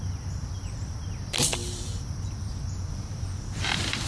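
A single sharp click about one and a half seconds in, over a steady low background hum and a faint steady high tone.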